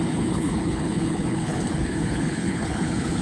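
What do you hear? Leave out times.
RV rooftop air conditioner running: a steady fan rush with a constant low hum.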